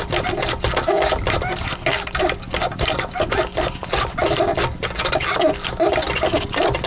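Juki 1541 industrial walking-foot sewing machine stitching slowly in short stop-start bursts through a thick leather and fabric seam, with irregular clicks and knocks from the needle and feed.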